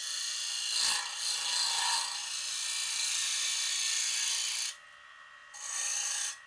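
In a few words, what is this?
wood lathe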